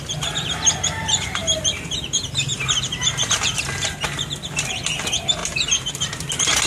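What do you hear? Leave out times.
Chickens clucking quietly amid steady high chirping, with a few brief rustles or wing flaps.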